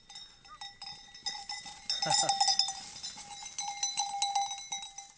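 Bells on sheep clanking and ringing as the ewes walk up, with many uneven strikes that are loudest about two seconds in.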